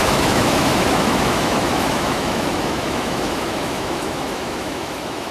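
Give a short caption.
Ocean surf as a steady rushing wash of water noise.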